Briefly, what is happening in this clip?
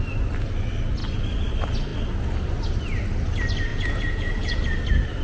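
A bird chirping in three short bursts of quick notes, over a steady low background rumble.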